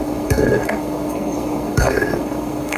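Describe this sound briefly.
A metal fork clinking against a ceramic plate a few times while picking up food.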